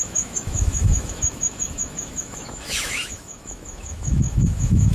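Crickets chirping steadily, a high pulse about five times a second. About two and a half seconds in there is a brief sweeping sound, and low rumbling comes in near the end.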